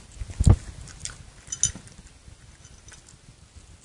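Small bichon-poodle dog crunching dry kibble and nosing a plastic dish: a few sharp clicks and crunches in the first two seconds, the loudest about three-quarters of a second in, then little sound.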